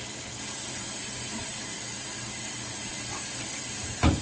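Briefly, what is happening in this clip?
Steady hiss of water running from the bathtub tap.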